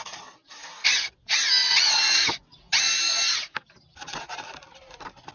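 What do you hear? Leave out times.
Plywood and tools being handled, with scattered knocks and clatter.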